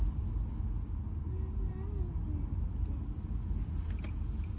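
Steady low rumble of a car's engine and tyres, heard inside the cabin while driving. A short click comes about four seconds in.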